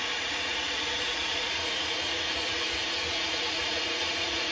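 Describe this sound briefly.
Electric hand mixer running steadily at one speed, its beaters whisking a liquid batter mixture in a plastic bowl: an even motor whirr with a steady whine.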